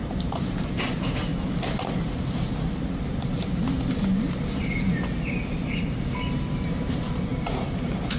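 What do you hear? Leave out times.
Office room tone.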